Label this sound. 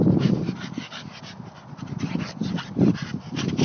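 dog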